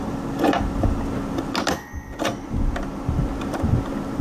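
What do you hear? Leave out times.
A RAM stick being worked into a motherboard memory slot by hand: a few scattered sharp clicks and taps of plastic and metal, over a faint steady low hum.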